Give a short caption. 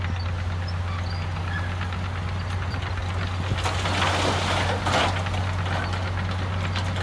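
Dump truck's diesel engine running steadily as its hydraulic tipper holds the bed raised.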